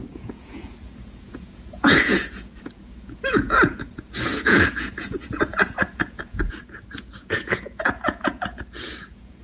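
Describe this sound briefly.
A person laughing in repeated bursts, each a run of short, quick pulses.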